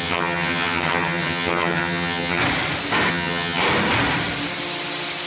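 A 63 kJ CNC forging hammer is striking a red-hot steel connecting-rod blank in a rapid, even series of heavy blows, about three every two seconds, over a steady hiss.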